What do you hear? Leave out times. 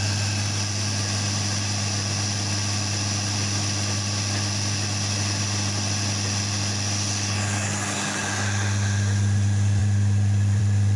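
Atta chakki flour mill running steadily while grinding wheat, a loud constant mechanical hum.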